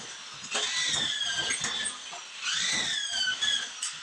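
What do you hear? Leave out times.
Corded power drill driving screws through fiber cement board into metal studs.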